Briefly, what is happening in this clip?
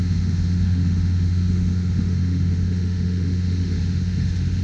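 A steady, unchanging low rumble with a faint hiss above it.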